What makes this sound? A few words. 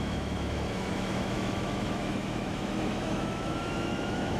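ATV engine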